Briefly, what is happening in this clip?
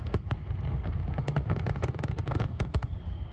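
Aerial fireworks display.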